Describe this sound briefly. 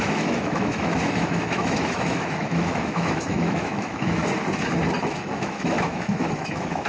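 Isuzu CYZ dump truck's diesel engine running steadily as the hydraulic hoist tips the bed, with boulders sliding and tumbling out of the body in a continuous rattling with scattered thuds.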